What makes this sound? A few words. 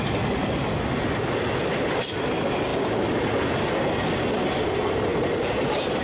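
freight train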